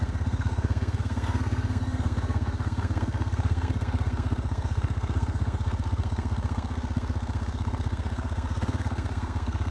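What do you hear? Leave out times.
A small engine running steadily at low speed, a low drone.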